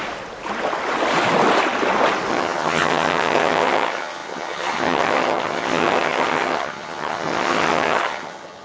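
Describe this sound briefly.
Ocean surf: waves washing in and drawing back.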